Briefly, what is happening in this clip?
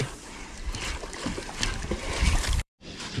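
Wind buffeting the microphone and water sloshing around a small open fishing boat at sea, with scattered knocks and splashes.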